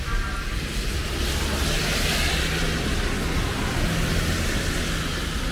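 Rainy street sound: a steady hiss of rain and wet road under the low hum of a car engine, with tyres swishing through the wet about one and a half seconds in.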